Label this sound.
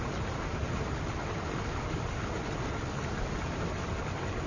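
ambient noise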